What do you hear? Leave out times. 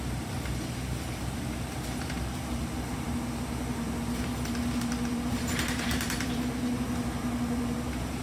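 City bus heard from inside the passenger cabin while driving.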